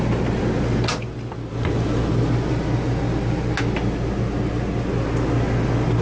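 A small RV refrigerator's door shutting with a click about a second in, followed by a few lighter clicks and knocks, over a steady low mechanical hum.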